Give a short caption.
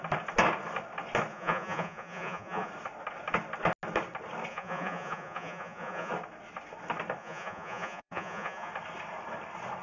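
Sewer inspection camera's push cable being fed off its reel and shoved down the line: a steady sliding, rubbing noise with irregular sharp clicks and knocks from the cable and reel.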